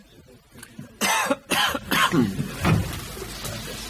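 A person coughing, three quick coughs in a row a little over a second in, followed by a weaker cough or throat clearing.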